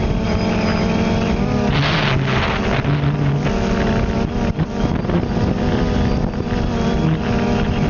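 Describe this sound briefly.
DJI Phantom 2 quadcopter's brushless motors and propellers buzzing steadily, close up, as heard from the camera on board, the pitch drifting up and down as the throttle changes. Some wind noise on the microphone.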